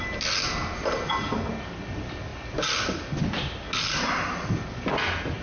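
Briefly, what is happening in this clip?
Hand tools and metal parts clicking and scraping irregularly at a Yamaha Viking's CVT clutch as it is opened up with 10 mm bolts to make room for the drive belt.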